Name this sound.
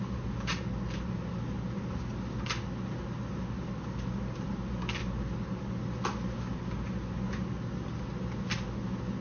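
cards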